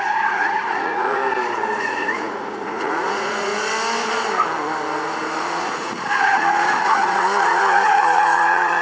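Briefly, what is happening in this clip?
Fiat Seicento's engine revving hard through the gears and backing off over and over.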